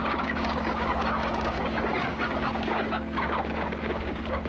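A flock of chickens squawking and clucking in a busy, overlapping clamour.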